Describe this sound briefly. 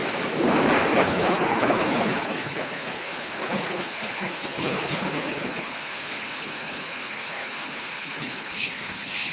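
Heavy rain falling steadily through a close thunderstorm.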